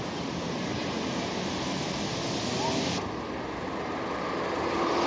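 Wind and surf rushing on a camcorder microphone by the sea, cut off abruptly about three seconds in by the quieter hum of a seafront road, with a car engine growing louder as it approaches near the end.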